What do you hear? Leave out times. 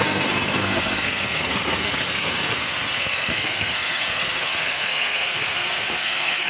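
Elumatec AKS 134 upcut saw running, its large circular blade and motor giving a steady high whine over a hiss.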